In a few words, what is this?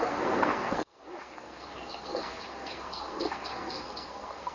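stream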